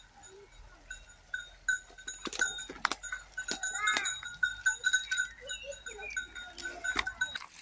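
Bells on grazing livestock ringing irregularly, a repeated tinkling that gets busier from about two seconds in.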